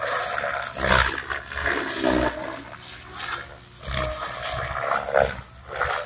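SAB 700-size radio-controlled helicopter in flight, its main rotor and drive coming and going in loud swells of whooshing roar with a shifting pitched whine, about four times as it swoops and turns.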